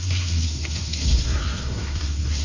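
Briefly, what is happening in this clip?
Water spraying from a garden hose onto a concrete yard: a hiss that rises and falls as the stream is swept about, over a low steady hum.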